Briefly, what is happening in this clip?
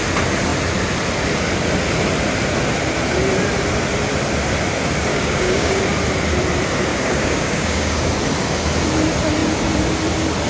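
Muddy flash-flood water cascading down a rock face and rushing across a flooded car park, a steady, loud rush of water.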